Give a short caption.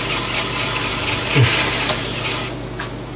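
Typing on a Commodore 128 keyboard.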